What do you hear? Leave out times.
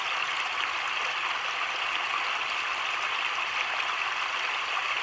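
Heavy rain falling on a creek's surface and the leafy woods around it: a steady, even hiss with no thunder.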